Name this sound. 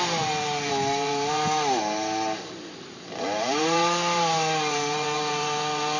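chainsaw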